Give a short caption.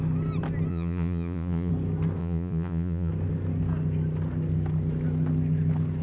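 A steady low engine drone runs throughout.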